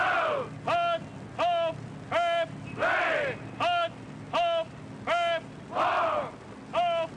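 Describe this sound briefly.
A group of men counting push-up cadence in unison.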